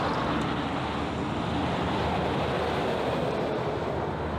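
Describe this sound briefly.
Heavy diesel trucks with trailers passing on a highway one after another: engine and tyre noise swelling and fading as each goes by.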